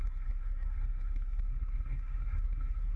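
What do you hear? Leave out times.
Honda VFR800 V-Tec's V4 engine running steadily under heavy low wind rumble on the bike-mounted microphone.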